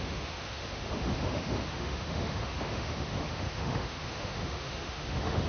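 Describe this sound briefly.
Waterfall in flood after weeks of heavy rain, crashing into a churning pool: a loud, steady rush of water with slow, surging low rumbles.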